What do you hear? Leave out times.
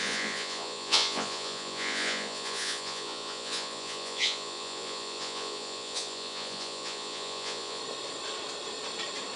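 Large aluminium pot of beef soup at a rolling boil: a steady hiss of bubbling broth.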